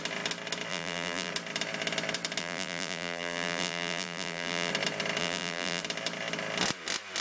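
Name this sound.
RC car engine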